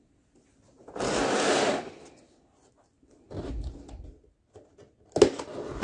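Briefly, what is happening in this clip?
Scissors slitting the packing tape on a cardboard box and the cardboard being torn and pulled open: scattered snips, scrapes and knocks.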